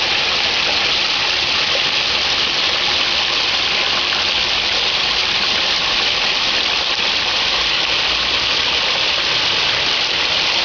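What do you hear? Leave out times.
Steady rush of water splashing into a garden pond from its water feature, unchanging throughout.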